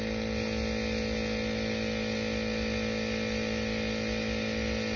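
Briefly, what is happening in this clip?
Air compressor running steadily with a constant hum, under the even hiss of compressed air from a gravity-feed spray gun spraying paint.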